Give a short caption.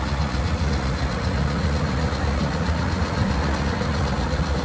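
Attias GRY-3 gas vertical broiler with its infrared burners lit and running, a steady low rumble without breaks.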